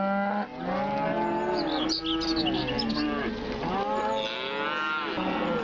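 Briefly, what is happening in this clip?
Cattle mooing.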